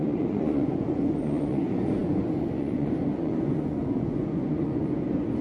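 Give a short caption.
Madrid Metro Line 6 electric train pulling out of the station, its traction motors whining up in pitch as it accelerates, over a steady rolling rumble that echoes in the tunnel.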